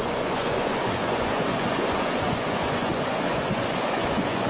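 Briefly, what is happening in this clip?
Small moorland stream cascading over rock steps in a steady, close rush of water, with wind buffeting the microphone.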